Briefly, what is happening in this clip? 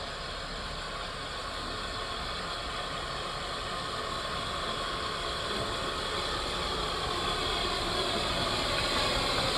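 Small narrow-gauge steam tank locomotive working a train, getting steadily louder as it approaches and draws alongside.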